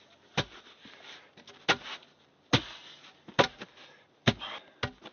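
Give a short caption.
Wooden log post being rammed into the ground by hand, lifted and dropped again and again.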